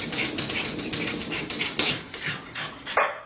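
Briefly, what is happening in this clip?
Dogs barking in short bursts.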